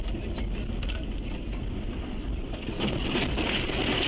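A car running off the road into deep roadside snow: a dense rush and crackle of snow sprayed against the body and windscreen over the low rumble of the car, growing heavier about three seconds in.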